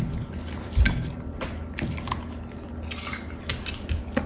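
A dog chewing and biting raw vegetables off a plate, making scattered short crunches and clicks, with a dull thump about a second in.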